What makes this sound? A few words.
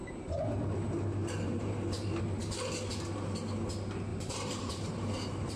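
can sealer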